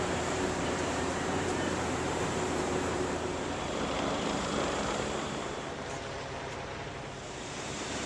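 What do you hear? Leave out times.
Steady rushing noise of fire-fighting water streams and running fire-apparatus engines and pumps.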